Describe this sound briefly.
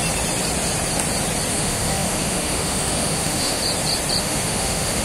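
Rural outdoor ambience.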